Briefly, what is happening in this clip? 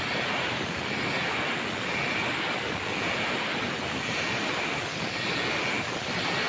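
Stihl two-stroke chainsaw running at high revs under load, ripping lengthwise along the grain of a log.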